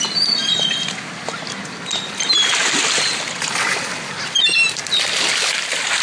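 A school of fish, skipjack tuna per the title, splashing and thrashing at the water's surface as they go for tossed bait shrimp. The splashing swells about two and a half seconds in and again around four and a half to five and a half seconds in.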